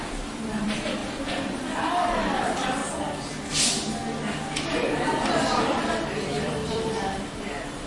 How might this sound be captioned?
Bexhill College Hallway Loop (Edited Loop)
I reduced the distinctness of some foreground talking and some equipment noise, and used a basic split + crossfade to make it loopable.
teacher, class, ambient, students, lecture, loop, recess, college, people, school, classroom, field-recording, hallway